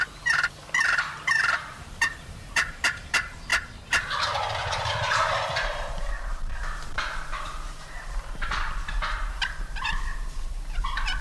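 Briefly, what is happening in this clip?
A flock of wild turkey gobblers calling.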